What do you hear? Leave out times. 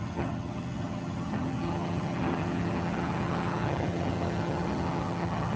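Diesel engine of an excavator-mounted auger drill rig running steadily under hydraulic load.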